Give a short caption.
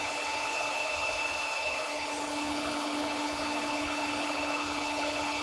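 Electric blower motor running steadily: a continuous rush of air with a constant motor whine.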